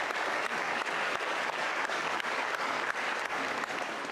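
Large audience applauding, many hands clapping in a dense patter that eases slightly near the end.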